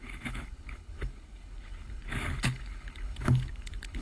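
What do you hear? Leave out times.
Snowboard riding through deep powder, heard on an action camera's microphone.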